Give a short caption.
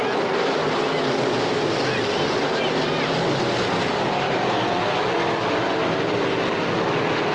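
Several dirt-track race car engines running together as the cars lap the oval. The overlapping engine notes keep rising and falling in pitch, with no let-up in loudness.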